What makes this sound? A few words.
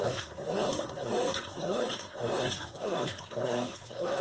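washing machine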